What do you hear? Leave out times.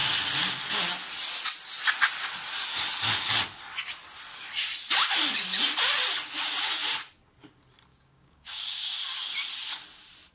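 Compressed air hissing from a nozzle in six bursts.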